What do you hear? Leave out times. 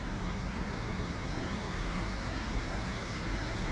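Steady, even rushing noise of outdoor ambience, with no distinct events in it.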